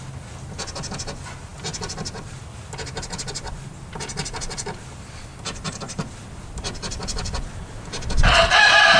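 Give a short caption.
A coin scraping the latex coating off a paper scratch-off lottery ticket on a wooden table, in short repeated strokes.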